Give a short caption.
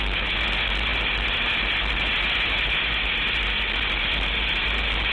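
Snowmobile running at trail speed.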